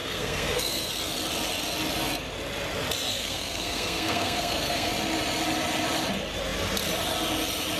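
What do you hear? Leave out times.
Angle grinder grinding a steel workpiece.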